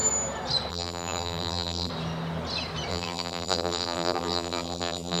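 Birds chirping in short repeated calls over faint outdoor background noise.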